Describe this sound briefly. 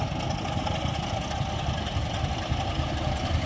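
Diesel locomotive engine running steadily at idle, a low even rumble.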